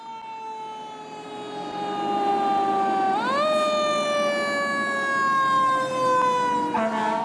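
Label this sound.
siren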